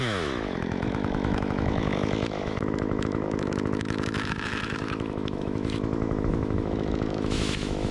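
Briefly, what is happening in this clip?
Stihl two-stroke chainsaw cutting through a eucalyptus trunk at high revs, its pitch wavering under load.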